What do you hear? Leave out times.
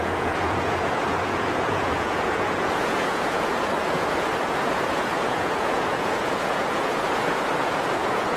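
Mountain river rushing over rapids: a steady, even rush of white water.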